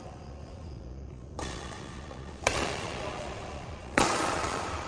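Badminton rackets striking a shuttlecock in a doubles rally: four sharp hits, about one every second or so, each echoing in the hall.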